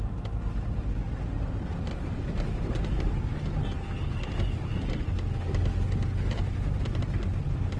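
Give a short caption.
Cabin sound of an off-road tour vehicle driving over a rough rocky dirt track: a steady low engine and road rumble with frequent small rattles and knocks from the jolting ride.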